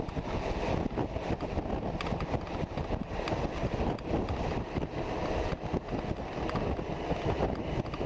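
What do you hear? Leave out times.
Touring motorcycle cruising at motorway speed: a steady rush of wind buffeting the microphone over engine and tyre noise.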